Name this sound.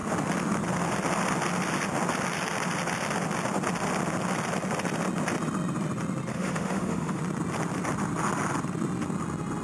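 wind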